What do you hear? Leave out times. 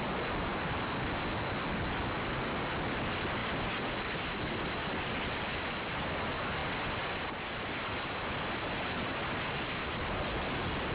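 Steady rushing road and wind noise from a car driving across a suspension bridge.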